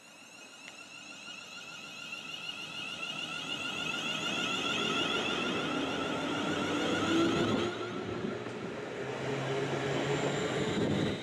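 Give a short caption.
London Northwestern Railway Class 350 Desiro electric multiple unit pulling away, its traction motors giving a rising, layered whine that grows louder as it gathers speed.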